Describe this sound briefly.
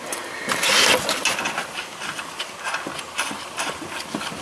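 Light metallic clicks and rustling from a washer and nut being fitted by hand onto a brake master cylinder's mounting stud.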